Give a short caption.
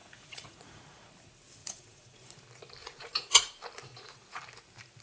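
Close-miked chewing and wet mouth sounds of a person eating rice with egusi soup and meat: an irregular run of sharp smacks and clicks, a few much louder than the rest.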